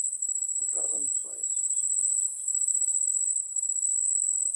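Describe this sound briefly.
Steady, high-pitched insect trill from crickets or similar singing insects.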